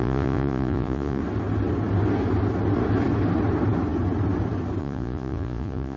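Low, steady rumbling ambient drone that fades out over the last couple of seconds.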